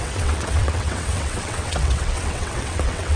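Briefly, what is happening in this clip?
Steady rain falling, with an uneven low rumble underneath.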